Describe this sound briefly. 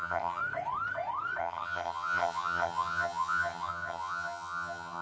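Ambulance siren in rapid yelp mode.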